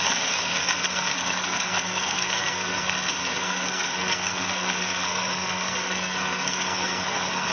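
Countertop blender with a plastic jar running at a steady speed, its motor giving an even hum and whine as it blends mango chunks, yogurt, milk and ice cubes into lassi.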